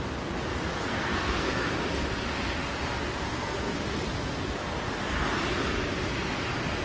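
Sea surf breaking near the shore, with wind on the microphone: a steady rush that swells every few seconds.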